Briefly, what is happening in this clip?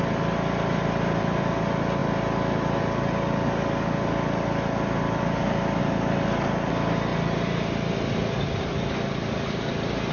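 Riding lawn tractor's engine running steadily as the tractor is driven.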